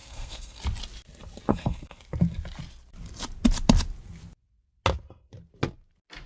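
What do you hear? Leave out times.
Very wet whole-wheat ciabatta dough being stretched and folded by hand in a plastic tub: sticky tearing and squelching with irregular soft thunks as the dough flops back down.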